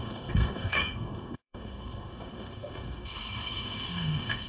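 Two sharp clicks about half a second and a second in, then, a little past three seconds, a hissing sizzle from the beef roast cooking on the kamado grill grate that slowly fades.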